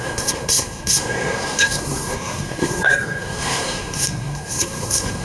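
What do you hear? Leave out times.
Steel Sentinel steam wagon engine parts being handled: scattered light knocks and clinks.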